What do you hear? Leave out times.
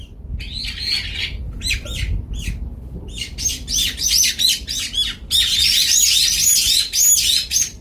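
Brown-eared bulbuls calling.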